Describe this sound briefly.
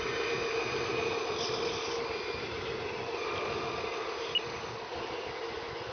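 Radio-controlled Broom 44 model cruiser under way, giving a steady engine hum from the model's built-in sound unit.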